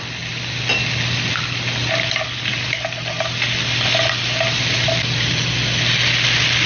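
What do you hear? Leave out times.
Seafood sizzling in a nonstick frying pan, with light clicks of kitchen tongs against the pan as shrimp and mussels are stirred.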